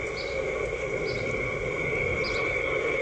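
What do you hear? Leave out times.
Bachmann garden-railway Mallet model steam locomotive running on its track, its motor, gears and wheels growing steadily louder as it approaches.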